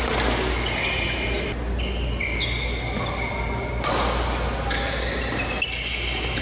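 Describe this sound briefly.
Badminton doubles rally.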